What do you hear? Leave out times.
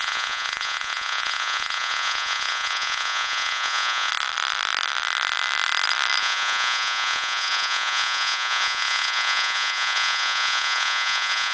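Steel ball spinning round inside a small glass bowl, a steady rolling whir whose pitch dips and rises slowly. The ball is coasting on its own momentum, with the drive coil's power switched off.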